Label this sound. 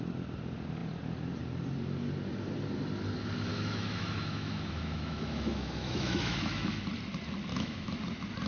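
motorcycle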